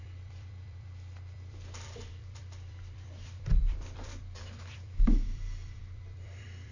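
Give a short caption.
Steady low hum.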